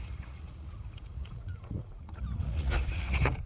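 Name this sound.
kayak hull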